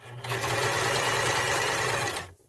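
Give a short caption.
Domestic sewing machine stitching a zigzag seam through knit fabric, in two runs.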